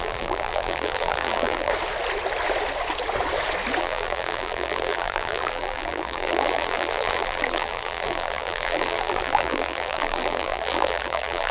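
Fast-flowing shallow creek running over rocks and riffles: a steady rushing of water in a strong current.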